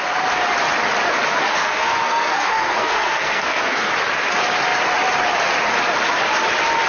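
Crowd applause that starts abruptly out of silence and holds steady.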